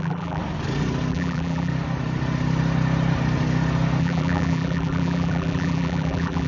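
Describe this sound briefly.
Briggs & Stratton 175cc single-cylinder OHV engine on a pressure washer running steadily with no load on the pump.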